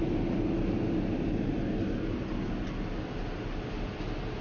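Cabin noise inside a Boeing 777-300ER climbing after takeoff: a steady rush of airflow with the drone of its engines. A low hum in the drone eases about a second in.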